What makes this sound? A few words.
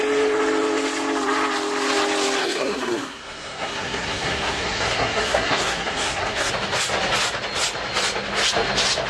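steam locomotive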